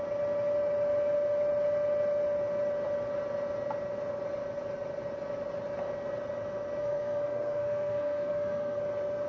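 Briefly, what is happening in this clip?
Electric stand mixer's motor driving a food grinder attachment, grinding raw scallops.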